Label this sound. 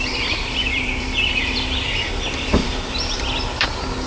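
songbirds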